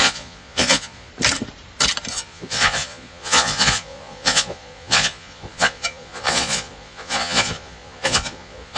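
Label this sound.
hoe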